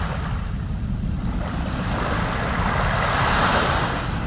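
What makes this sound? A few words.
waves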